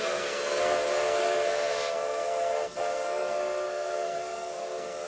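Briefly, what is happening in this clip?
Two Shay geared steam logging locomotives blowing their steam whistles in a series of long blasts, with a loud steam hiss between and under them as they pass.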